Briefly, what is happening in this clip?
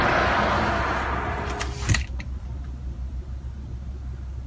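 Steady road noise from a car driving.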